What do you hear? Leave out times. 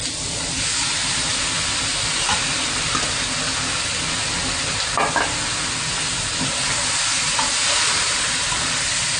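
Chopped vegetables sizzling in hot oil in a wok, stirred with a metal wok ladle that scrapes and knocks against the pan, with a few sharper knocks now and then.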